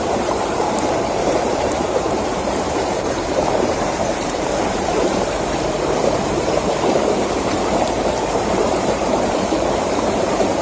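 Steady rush of water flowing fast down a narrow irrigation ditch, splashing over small riffles.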